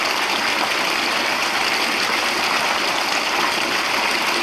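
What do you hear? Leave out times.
Small rocky forest brook running steadily, its water spilling over stones into a shallow pool with an even, unbroken rush.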